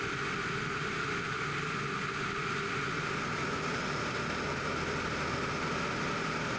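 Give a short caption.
Van's RV-6's single piston engine and propeller in cruise flight, a steady even drone heard from inside the cockpit.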